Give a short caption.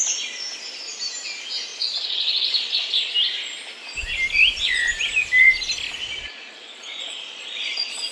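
Small songbirds chirping and singing in quick, high rising and falling notes over faint outdoor background noise.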